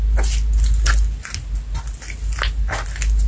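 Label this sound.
slime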